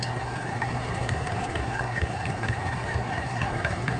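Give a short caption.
Hamster running in its exercise wheel: a faint, evenly paced ticking over a low steady hum.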